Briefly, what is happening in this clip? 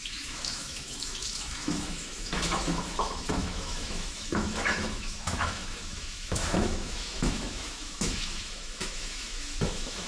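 Footsteps at a walking pace on wet, stony ground, a sharp crunch or scrape with each step, with water splashing and trickling underfoot.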